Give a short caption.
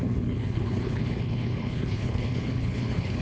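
Road-racing motorcycle engines running at idle with a steady hum.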